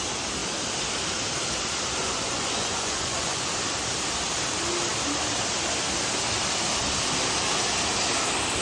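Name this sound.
water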